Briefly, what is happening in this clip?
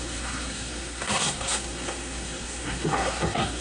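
Dishes and utensils clattering in a kitchen sink during hand washing.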